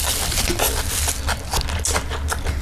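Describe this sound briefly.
Close-miked chewing and crunching of cold liangpi noodles with shredded cucumber.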